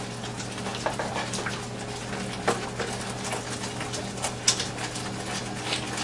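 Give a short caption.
Thick brown flour gravy coming back to a boil in a large skillet: faint, irregular pops and bubbles, with light clicks of a spatula in the pan, over a steady low hum.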